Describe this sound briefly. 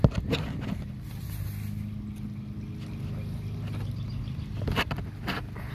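A motor running steadily with a low hum, with several short sharp knocks over it.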